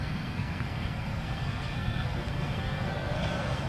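Outdoor ambience of distant road traffic: a steady low rumble, with faint high chirps over it.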